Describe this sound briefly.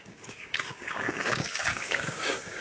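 Close-miked eating sounds: wet chewing, smacking and slurping of a soft, moist food, with many small lip and tongue clicks in an irregular run.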